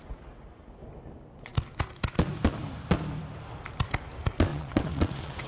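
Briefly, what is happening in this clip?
Aerial firework shells bursting in a display.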